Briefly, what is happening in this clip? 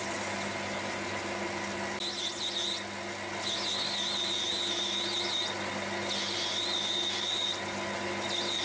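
Small metal lathe running steadily with a motor hum.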